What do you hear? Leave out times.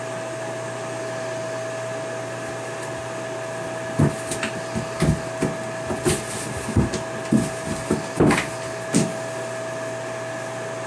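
A kitten scrambling in an empty bathtub while chasing its tail.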